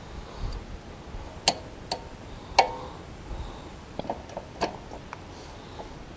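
Scattered sharp metal clicks and clinks from a socket wrench working the nut on a loader cylinder's pivot pin. The loudest comes about two and a half seconds in and rings briefly; a few quicker clicks follow near the middle.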